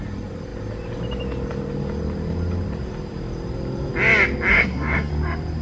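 A bird in the waterbird colony calling four times in quick succession about four seconds in, the first two calls the loudest, over a steady low hum.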